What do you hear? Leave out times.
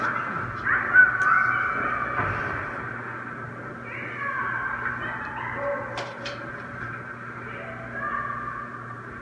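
Echoing ice-rink session: distant voices calling out, with scattered sharp clacks of hockey sticks and pucks.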